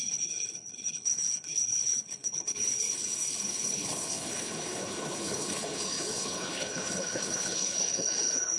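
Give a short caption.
Rhaetian Railway electric train with panoramic carriages passing close by on a tight curve, wheels squealing in several steady high tones over the rumble and clatter of the running gear.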